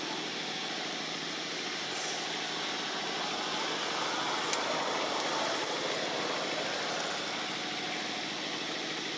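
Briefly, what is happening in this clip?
Steady outdoor background noise.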